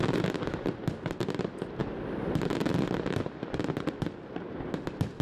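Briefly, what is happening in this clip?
Aerial fireworks shells bursting in a rapid barrage of sharp reports.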